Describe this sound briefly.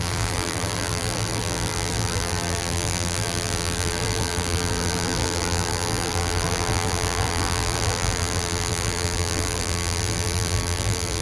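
Steady hum and noise inside the cab of a TECO Line streetcar, a constant tone over an even wash of noise with no sudden sounds.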